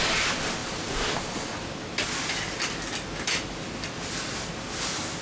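A few faint, sharp plastic clicks with light rustling as a red plastic re-railer is laid onto OO-gauge model railway track.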